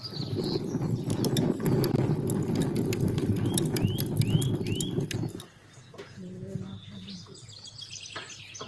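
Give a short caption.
Small birds chirping in short runs of quick curved calls that recur throughout, with scattered small clicks and knocks.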